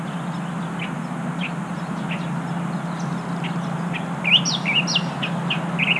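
Small birds chirping in short scattered calls, with a few louder sweeping notes about two-thirds of the way in and a quick trill near the end, over a steady low hum and a faint wash of background noise.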